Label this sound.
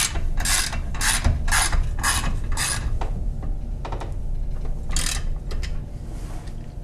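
ratchet wrench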